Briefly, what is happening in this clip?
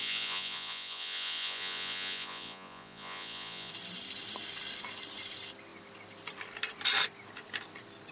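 Fine-grit sandpaper on a wooden sanding stick rubbed by hand along a hardened bearing-steel blade, a dry hissing scrape. It comes in long stretches broken by short pauses with a few light clicks.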